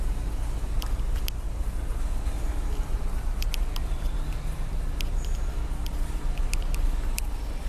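Steady low rumble of a large ferry's engines, heard inside the ship, with a few light clicks scattered through it.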